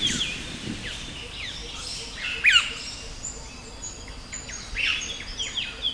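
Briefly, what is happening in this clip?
Red-tailed black cockatoos calling: a busy run of short calls.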